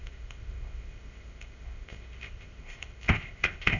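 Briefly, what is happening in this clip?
Small craft scissors snipping vellum paper.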